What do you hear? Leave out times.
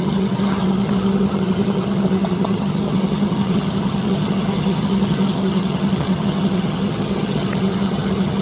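A steady, unchanging hum from some machine runs throughout, the loudest thing heard. Over it come a faint frying sizzle and a few light clicks of a wooden spatula against an aluminium pressure cooker as jackfruit pieces in masala are stirred.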